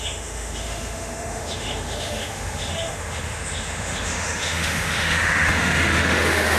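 A road vehicle approaching and passing close by, its noise swelling over the last few seconds and loudest near the end. Faint bird chirps in the first half.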